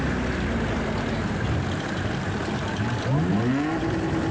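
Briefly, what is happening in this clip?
Tractor engines running steadily at low speed as tractors drive slowly past.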